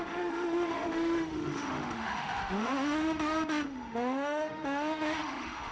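Nissan 350Z drift car's engine revving high with its pitch swinging up and down as the throttle is worked, dipping sharply about two and a half seconds in, over the constant squeal of tyres sliding sideways.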